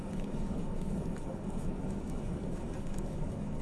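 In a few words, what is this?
bus horn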